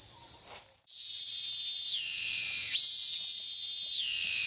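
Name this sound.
cicada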